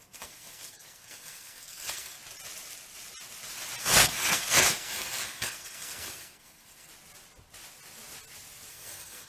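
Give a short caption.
Trading-card packaging being handled and opened: rustling, tearing and scraping noises that come and go.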